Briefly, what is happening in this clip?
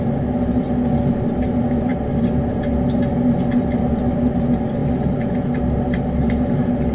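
A cat licking and chewing wet pâté food from a hand-held bowl: faint scattered small wet clicks, over a steady low hum from an unseen machine.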